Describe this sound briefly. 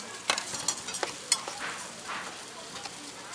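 Pan-fried cakes sizzling on a flat iron griddle. A metal spoon scrapes the griddle and clinks repeatedly against steel containers and paper cups as portions are dished up.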